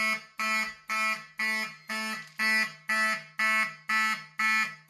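Fire alarm horn sounding a loud, buzzy tone in pulses about twice a second, each blast stepping down in pitch partway through. The system has gone into alarm from a smoke detector tripped with a test magnet.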